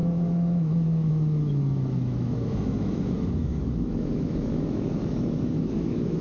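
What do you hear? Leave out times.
Kawasaki ZX-6R inline-four engine running as the bike rides in traffic.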